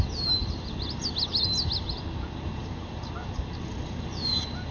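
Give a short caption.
Small birds calling in the open.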